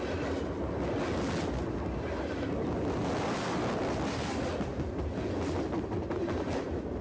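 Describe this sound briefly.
Union Pacific railcars rolling directly overhead, heard from between the rails: a loud, continuous rumble of steel wheels on rail, cut by repeated sharp wheel clacks. The loudness dips briefly a few times.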